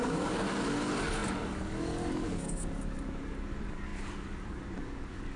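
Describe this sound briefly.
BMW E92 M3's S65 V8 engine heard from inside the cabin while accelerating.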